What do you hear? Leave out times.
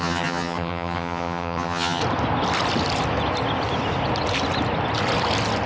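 Wooden oars dipping and pulling through river water as a rowboat is rowed.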